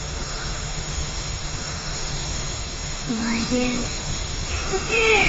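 Crickets chirping steadily in the night air, faint and high-pitched, with a couple of brief faint pitched calls about halfway through and near the end.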